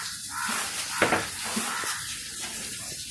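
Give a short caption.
Hands scooping and rubbing a heap of crumbly besan ladoo mixture: a gritty rustle that swells and fades with each toss.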